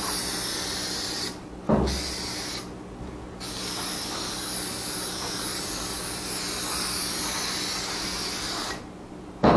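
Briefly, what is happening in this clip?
Aerosol can of 3M Super 77 spray contact adhesive spraying in several long hissing passes, with short pauses between them.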